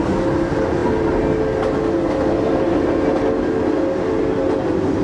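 A train running, with a rumbling noise under a long, steady chord of several tones sounded together, like a multi-note train horn or chime whistle held on.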